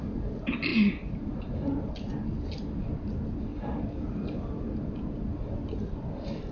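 A single short throat-clear about a second in, over a steady low background rumble.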